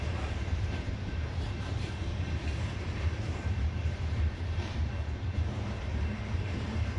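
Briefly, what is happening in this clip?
CSX coal train's hopper cars rolling past on steel rails: a steady low rumble of wheels on track, with occasional knocks.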